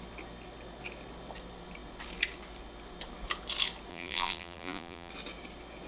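A person biting and chewing food close to the microphone, with a handful of crisp crunches about two and a half to four and a half seconds in.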